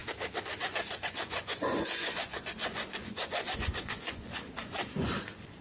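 A small knife sawing through the strands of a thick twisted natural-fibre rope: a fast run of short rasping strokes, about seven a second, with a louder scrape about two seconds in. The frayed, broken end is being cut back before the rope is spliced.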